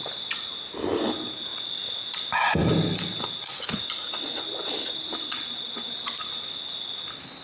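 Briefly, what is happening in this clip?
Close-up eating sounds: chewing and crunching into raw vegetables such as bitter gourd, with scattered mouth clicks and a few louder bites.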